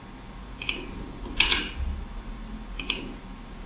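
A few faint computer mouse clicks, short and sharp, roughly a second apart, one of them a quick double click.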